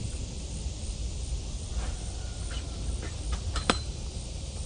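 Insects droning steadily at a high pitch with a faint regular pulse, over a low wind rumble. A few sharp clicks come in the second half, the loudest about four seconds in.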